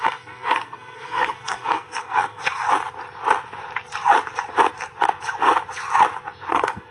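Dry, crunchy block ice coated in milk powder and matcha being chewed: a steady run of sharp crunches, about two or three a second.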